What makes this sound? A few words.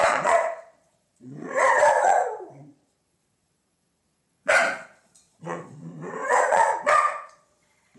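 dog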